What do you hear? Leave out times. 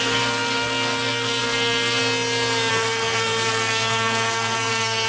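Hovercraft's 580cc two-stroke snowmobile engine running at steady revs, driving its fan.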